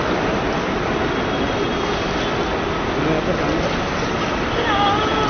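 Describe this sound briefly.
Steady background noise of traffic and people, with faint indistinct voices and no clear single event.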